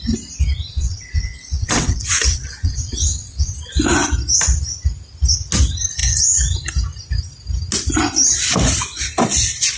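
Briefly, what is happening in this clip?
Small birds chirping in the background, over scattered knocks and rustles from the camera being handled and repositioned.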